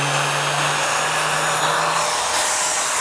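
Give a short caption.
Angle grinder with a thin cutoff disc running continuously as it cuts through vinyl siding, a steady motor whine.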